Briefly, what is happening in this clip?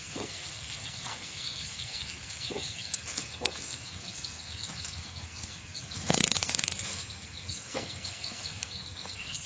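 Backyard chickens clucking amid small scratching sounds.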